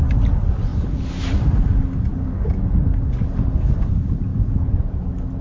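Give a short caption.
Wind rumbling hard on the microphone aboard a bass boat, with a faint steady hum from the boat's electric trolling motor underneath.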